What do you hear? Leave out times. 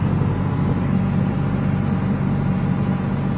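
Boat diesel engines running steadily at speed, mixed with rushing water and wind.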